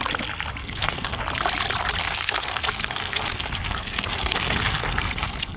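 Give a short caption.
Floodwater draining down through a whirlpool, pouring and rushing loudly.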